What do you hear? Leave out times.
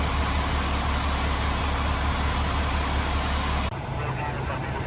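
Fire engines running at the scene, a loud steady low engine rumble.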